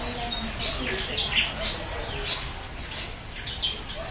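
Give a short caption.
Small birds chirping, faint, many short, quick chirps one after another.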